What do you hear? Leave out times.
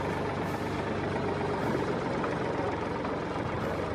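Steady heavy-vehicle engine sound running at idle, unchanging in level.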